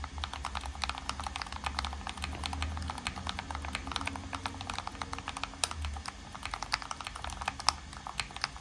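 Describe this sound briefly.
Fast typing on split mechanical keyboards: a rapid, continuous run of key clicks at around 80 words a minute.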